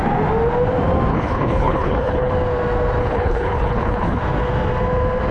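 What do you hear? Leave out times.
Racing go-kart running flat out on an indoor track: a steady motor whine that drifts up and down a little with speed over a rumble.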